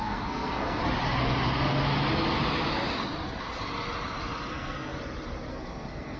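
Double-decker intercity coach's diesel engine running as it drives slowly past, getting louder about one and a half seconds in and fading as it pulls away.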